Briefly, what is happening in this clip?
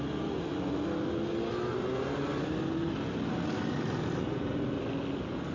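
Motorcycles riding past along a street with other traffic, their engines running and revving, rising and falling in pitch as they pass. The noise is loud and continuous, with no break.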